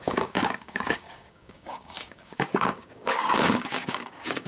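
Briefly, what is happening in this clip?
Small cardboard gift box being slid out of an advent calendar tray and opened by hand: irregular scraping, rustling and tapping of card.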